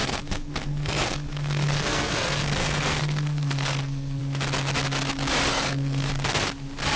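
Electric motor and propeller of an RC flying wing droning steadily, heard from its onboard camera, with repeated gusts of wind rushing over the microphone as the plane banks. The drone steps up slightly in pitch about half a second in and settles back down near the middle.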